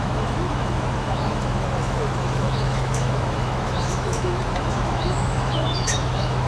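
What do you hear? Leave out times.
Boat engine running with a steady low hum while small birds chirp now and then above it.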